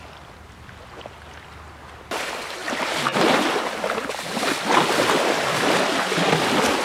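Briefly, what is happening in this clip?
Small sea waves washing onto a sandy shore, with wind blowing across the microphone.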